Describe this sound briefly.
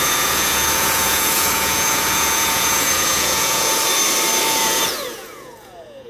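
Cordless stick vacuum with a soft-roller floor head running steadily over a tile floor, a high motor whine above the rush of suction.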